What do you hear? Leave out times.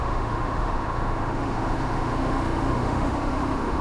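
KTM 525 XC quad's single-cylinder four-stroke engine running steadily while the quad is ridden along at an even pace.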